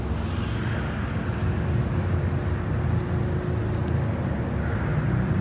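Steady hum and rumble of running production machinery on a mat extrusion line, with a constant mid-pitched tone over it.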